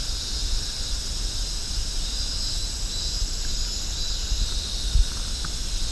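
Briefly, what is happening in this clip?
A steady, high-pitched chorus of insects with a low rumble on the microphone.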